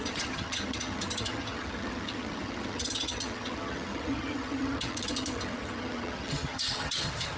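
Socket ratchet clicking, in short quick runs and single clicks, as the crankshaft of a 4.3 Vortec V6 is turned by hand with a long-handled wrench on its snout bolt, checking that the newly fitted crank turns freely in its main bearings.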